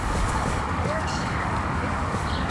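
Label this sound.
dog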